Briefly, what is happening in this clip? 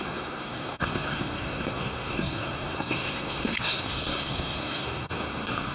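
Split oak pieces knocking now and then as they are laid on a fire stack.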